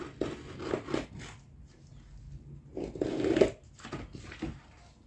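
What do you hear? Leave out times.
A yellow padded mailer envelope being torn open and handled: irregular rustling, crinkling and tearing of paper and plastic packaging, in short uneven spells with brief pauses between.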